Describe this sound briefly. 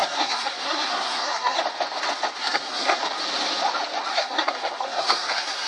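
A school bus driving, heard from inside the cabin: steady engine and road noise with many small rattles and clicks from the bus body.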